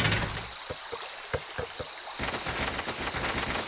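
A low steady hum that fades out within the first second, then light footsteps: a few separate taps, followed by a quicker faint patter of steps.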